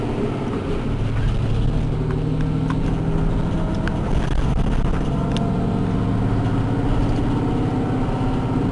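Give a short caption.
Mercedes-Benz Citaro G articulated bus's rear diesel engine running while the bus stands still: a loud, steady low rumble with tones that slowly drift up and down.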